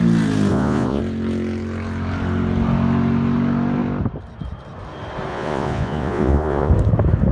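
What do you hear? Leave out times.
Rally car engines accelerating hard through a bend and going past, with gear changes.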